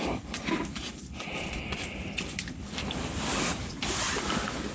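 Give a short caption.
Handling noises: a winter jacket rustling and a slimy burbot being lifted and dropped, with scattered knocks and scrapes as it flops on the ice.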